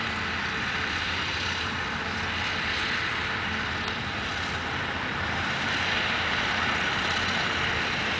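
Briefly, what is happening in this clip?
Claas Lexion combine harvester at work in wheat: the steady mechanical din of the engine and threshing machinery, with a constant hum running through it. The loudness swells and eases slightly as the machine moves along the crop.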